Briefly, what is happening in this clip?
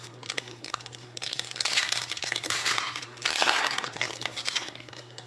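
Hockey trading cards handled by hand, rustling as they are slid and shuffled.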